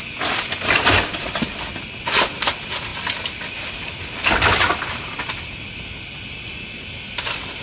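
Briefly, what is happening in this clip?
Steady high-pitched insect drone.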